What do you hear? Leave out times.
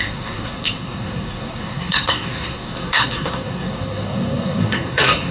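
Metal cutlery and a serving spoon clinking and scraping on ceramic plates as food is served and eaten: scattered sharp clinks.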